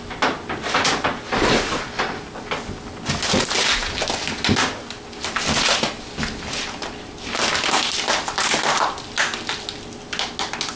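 A bag of flax seeds crinkling and rustling as it is turned over and handled, in irregular bursts of crackling.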